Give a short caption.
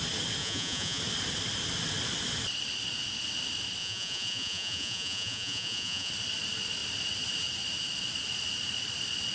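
F-15C Eagle's twin Pratt & Whitney F100 turbofans running on the ground: a loud, steady, high-pitched whine over a hiss.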